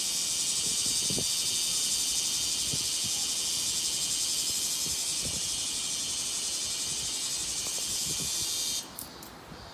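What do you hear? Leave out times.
Bear cicada (kumazemi, Cryptotympana facialis) singing.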